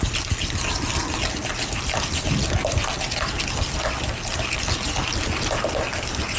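Beaten eggs and sugar being stirred fast by hand in a mixing bowl: a steady wet sloshing with small clicks of the spoon against the bowl.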